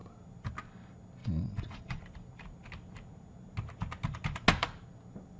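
Computer keyboard typing: scattered keystrokes, then a quick run of keys about three and a half seconds in that ends in one louder click.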